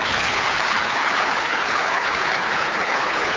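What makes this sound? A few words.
crowd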